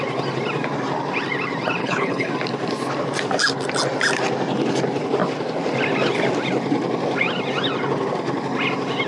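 Spinning fishing reel being cranked under load against a fighting fish, with small squeaks and clicks from the reel and a few sharp clicks around three and a half to four and a half seconds in, over steady wind and water noise.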